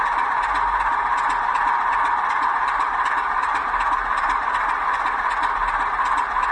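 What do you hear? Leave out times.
Model Class 25 diesel locomotive's DCC sound decoder playing a recording of the real locomotive's Sulzer engine idling, heard through the model's small speaker: a steady, unchanging engine sound while the locomotive stands still.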